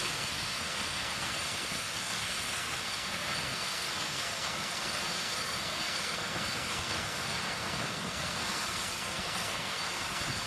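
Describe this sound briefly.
Handley Page Victor K.2's Rolls-Royce Conway turbofan engines running steadily on the ground during start-up: a steady high whine over a broad rushing noise.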